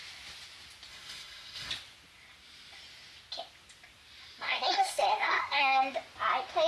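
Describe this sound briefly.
A girl talking in short stretches, with a few sharp clicks in between.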